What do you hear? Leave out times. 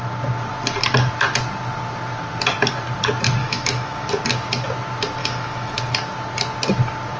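Computer mouse and keyboard clicking in irregular clusters.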